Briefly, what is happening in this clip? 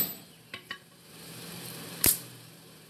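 A heavy hammer striking a glowing steel bar on an anvil.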